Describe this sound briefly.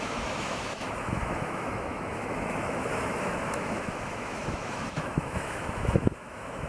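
Sea washing over a rocky shore.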